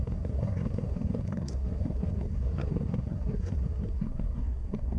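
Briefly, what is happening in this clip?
A loud, steady low rumble throughout.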